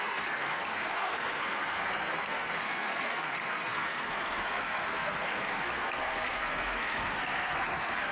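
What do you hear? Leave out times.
A large concert audience applauding, a steady dense clapping that holds at the same level throughout.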